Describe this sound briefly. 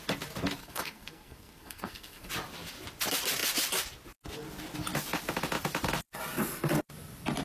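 Household tidying noises in short pieces: rubbing and brushing as a fluffy duster is swept over furniture, with scattered clicks, knocks and clatters of things being handled. Each piece cuts off abruptly and the next starts at once.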